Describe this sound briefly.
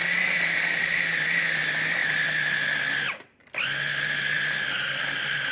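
Small electric food chopper running in three pulses as it minces tuna.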